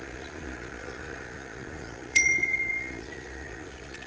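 A single bell-like metallic ding about two and a half seconds in, ringing clearly for under a second, over a steady low outdoor background noise.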